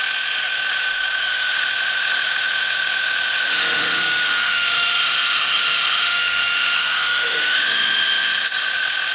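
CNC-driven PM-25MV milling machine cutting aluminum with a roughing end mill at 15 inches a minute: the spindle and cutter make a steady high machining whine. The cutting tones shift in pitch from about three and a half to seven and a half seconds in.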